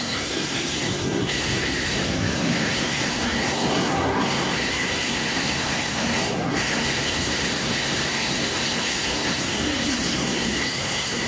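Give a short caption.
Freight train's steel-wheeled tank cars rolling past, with a steady rumble and clatter under thin high-pitched wheel squeal.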